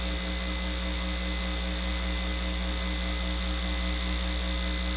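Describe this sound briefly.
Steady electrical hum with hiss from an open microphone and sound system, unchanging throughout.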